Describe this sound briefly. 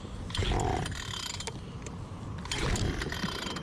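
Brand-new HangKai 3.6 HP two-stroke outboard being pull-started: a long series of yanks on the recoil starter cord, each a short rasping mechanical stroke.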